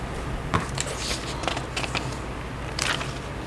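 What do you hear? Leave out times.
Plastic LEGO pieces clicking and clattering as they are handled and snapped together: a scatter of short, sharp clicks.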